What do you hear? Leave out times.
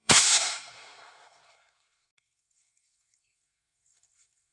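A single loud gunshot from a long gun fired upward into bamboo.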